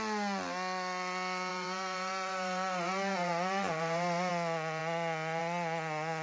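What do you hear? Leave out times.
Stihl MS500i fuel-injected two-stroke chainsaw with a 32-inch bar running at full throttle while cutting through a large log.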